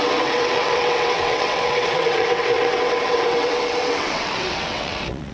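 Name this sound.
jigsaw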